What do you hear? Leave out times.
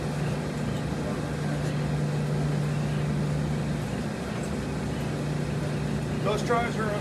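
Steady machine hum of laundromat washers and dryers running, with a low drone that briefly drops out several times.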